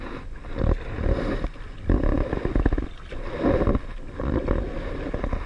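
Double-bladed kayak paddle dipping and splashing, with water slapping against the kayak's hull, in uneven surges about once a second.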